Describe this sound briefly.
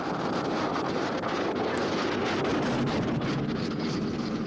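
Car driving on a dirt road.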